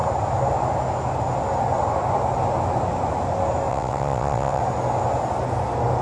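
Steady outdoor ambient noise: an even rushing hiss with no distinct events.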